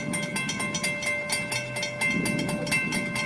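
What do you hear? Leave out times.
Railroad grade-crossing warning bell ringing with rapid, even strokes while the crossing gates lower.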